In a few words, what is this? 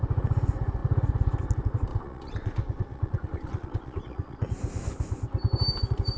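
motorcycle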